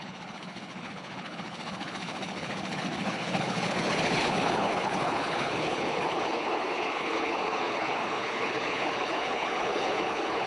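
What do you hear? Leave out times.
Victorian Railways R class 4-6-4 steam locomotive R707 hauling a passenger train past at speed.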